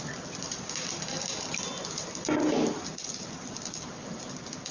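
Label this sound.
pouring water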